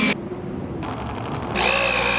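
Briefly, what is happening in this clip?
Quick cuts of workshop power-tool sounds.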